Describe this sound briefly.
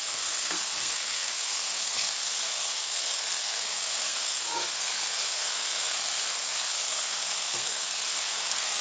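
Beef burger patties searing over medium-high heat in a stainless steel skillet: a steady sizzling hiss of hot fat with scattered pops and spatters.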